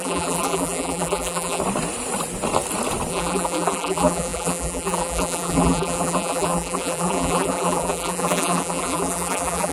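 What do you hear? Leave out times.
Old air compressor running steadily while compressed air and well water sputter out of a black poly airlift hose in spurts, with a constant hiss. Only a little water is coming up, which the operator puts down to the hose having jammed short of the well bottom.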